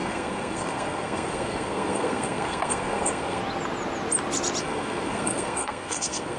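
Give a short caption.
Photo camera shutter firing over a steady outdoor hush.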